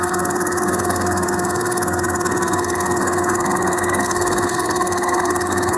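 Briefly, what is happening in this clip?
BYC-600 tablet coating machine running: a steady mechanical hum with a few constant tones under an even hiss, unchanging throughout.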